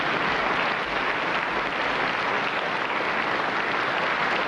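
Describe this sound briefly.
Audience applauding steadily and without pause, a dense even clatter of many hands clapping.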